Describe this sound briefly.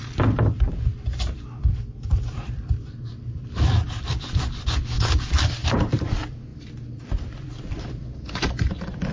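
Kitchen knife cutting through a whole pineapple on a wooden cutting board: irregular sawing and scraping of the blade through the tough rind and flesh, with knocks of knife and fruit on the board.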